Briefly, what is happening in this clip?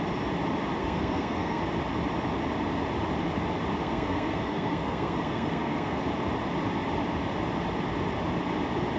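Steady, even rushing noise inside a car's cabin while the car sits stopped in traffic.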